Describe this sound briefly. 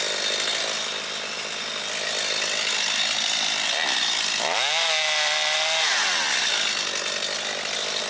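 John Deere 790 compact tractor running with its Bush Hog rotary cutter engaged while clearing brush. The engine note keeps sagging and recovering as the load comes and goes.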